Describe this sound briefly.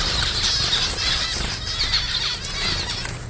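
A caged flock of Bengalese (society) finches and spice finches chirping, with many short, high, repeated call notes, and wings fluttering as birds flit between perches.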